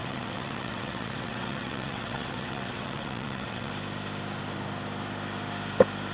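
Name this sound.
background hum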